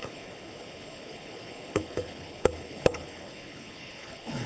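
Ice tool picks and crampon points tapping and scraping on rock while dry tooling: about five sharp metallic knocks over a steady hiss.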